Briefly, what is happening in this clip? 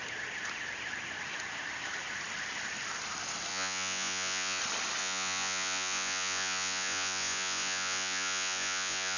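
Small creek waterfall splashing over rocks into a pool.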